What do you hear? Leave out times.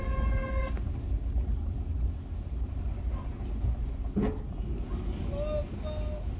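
Low, steady rumble of a car driving on a rough unpaved road, heard from inside the cabin.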